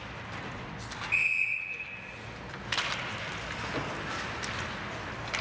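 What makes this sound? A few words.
whistle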